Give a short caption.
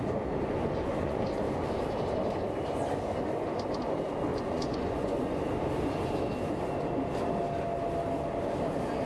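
Seibu Railway electric commuter train running along the line: steady rumble of wheels on rail with scattered clicks over the track.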